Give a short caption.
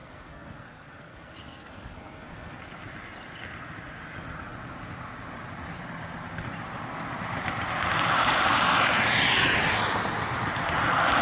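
Cars passing on a two-lane highway.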